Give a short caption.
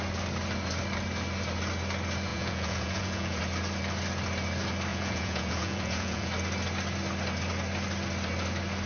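Farmall 656 tractor engine running steadily at a constant speed, with a deep, even drone.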